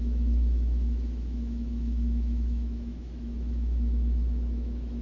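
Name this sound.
drone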